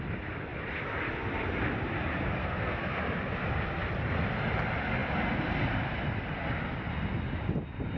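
Jet engine noise from a McDonnell Douglas MD-10-10F's three turbofans as the freighter passes low on approach. The noise swells as the jet comes closest and eases off about seven and a half seconds in.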